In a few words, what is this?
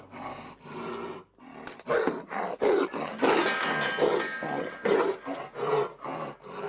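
tiger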